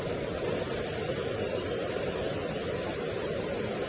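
Floodwater rushing down a street in a fast, muddy torrent: a steady, loud rush of water with no breaks.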